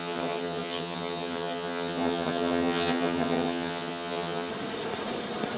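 White-tailed bumblebee buzzing in flight around flowers. Its low hum swells for about a second and a half in the middle as it comes close. A brief click comes about three seconds in.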